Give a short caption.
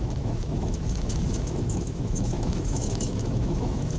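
In-cabin sound of a 2014 Subaru XV Crosstrek's flat-four engine driving slowly over a rough dirt road.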